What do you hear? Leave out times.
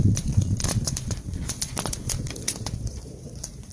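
Wood campfire crackling, with many sharp, irregular pops and a few heavier low thuds.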